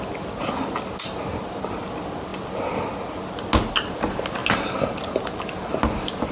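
Cooked snow crab leg shells cracking and snapping as they are broken open by hand, with faint chewing. There is one sharp crack about a second in, then several more in the second half.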